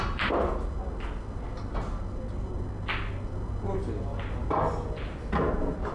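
Snooker balls clicking: the cue ball strikes a red and the red drops into a corner pocket, followed by further sharp knocks of the balls and cue over the next seconds.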